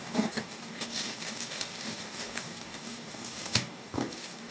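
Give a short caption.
Clear plastic wrapping on a parcel crinkling and rustling as it is cut open with scissors, with scattered sharp clicks.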